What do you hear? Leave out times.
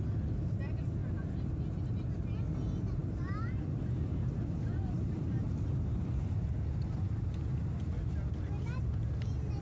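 Jet airliner's engines at takeoff power, heard from inside the passenger cabin as a loud, steady, deep noise.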